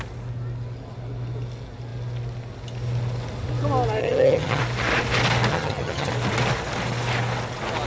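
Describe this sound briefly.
Outdoor cyclocross course ambience: indistinct spectator voices and calls, with bike tyres crunching and skidding over dry, loose dirt as riders descend a steep slope.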